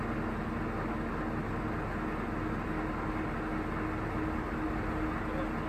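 Mobile crane's diesel engine running at a steady speed as it lifts a boat, a constant low drone with no change in pitch.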